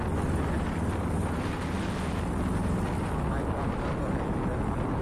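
Sport motorcycle engine running steadily while riding, with wind rushing over the microphone.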